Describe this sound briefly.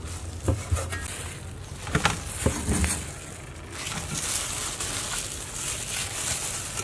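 Cleaver chopping grilled pig head on a wooden cutting board.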